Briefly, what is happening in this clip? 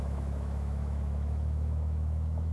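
Pickup truck engine running steadily at low revs.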